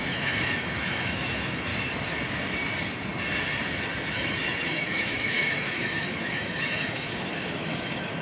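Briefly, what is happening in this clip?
Freight train cars rolling past, their wheels giving a steady high-pitched squeal against the rails.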